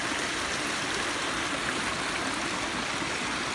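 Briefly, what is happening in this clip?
Shallow stream running over rocks and small drops.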